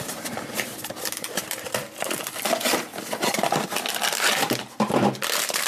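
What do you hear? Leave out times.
Blind-box packaging being opened by hand: a small cardboard box is handled and its foil bag is crinkled and torn open.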